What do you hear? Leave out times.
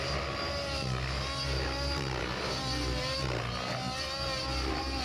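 Nitro glow engine of a radio-controlled helicopter running hard in flight, its pitch rising and falling again and again as the helicopter is thrown through aerobatic manoeuvres.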